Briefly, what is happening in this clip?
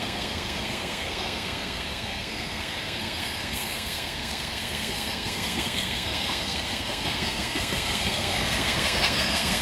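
CSX coal train's hopper cars rolling past: a steady rumble and clickety-clack of steel wheels on the rail.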